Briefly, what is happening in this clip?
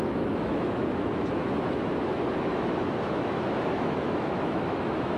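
Steady rushing noise of ocean surf and wind on the camcorder microphone, even and unbroken.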